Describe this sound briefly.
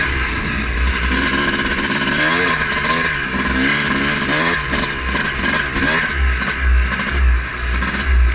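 2005 Honda CR250R's two-stroke single-cylinder engine revving up and down through the gears, heard close up with heavy wind buffeting on the microphone.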